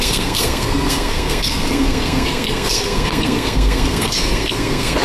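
A person eating rice by hand from a plastic plate: irregular small clicks and smacks of chewing and of fingers working the rice against the plate, with a low thud about three and a half seconds in.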